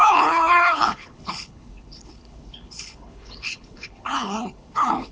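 A schipperke dog whining at sheep through a wire fence: one wavering, high whine of about a second near the start, then two shorter whines near the end.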